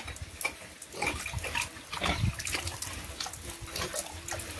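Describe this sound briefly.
Pigs grunting and snuffling: a sow and her piglets moving about the pen.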